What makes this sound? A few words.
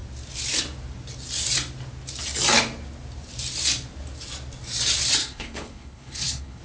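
putty knife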